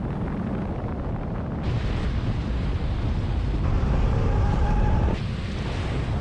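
Wind rushing over the microphone of a moving Zero DS electric motorcycle, with road noise and no engine sound. The rush changes abruptly in tone a few times, and a faint high whine shows briefly just past the middle.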